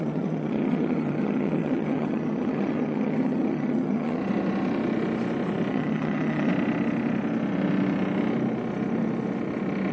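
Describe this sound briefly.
Houseboat's engine running steadily, a constant low drone with a broad rushing hiss, heard from inside a cabin while the boat is under way.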